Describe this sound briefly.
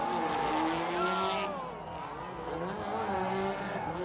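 Drift cars sliding in tandem, their engines revving up and down while the tires screech.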